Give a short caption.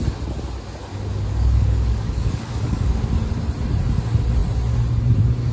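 LaserWash M5 touchless car wash machinery running as its overhead arm travels around the car.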